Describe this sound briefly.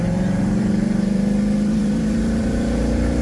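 Ford Maverick GT engine pulling up through the gears.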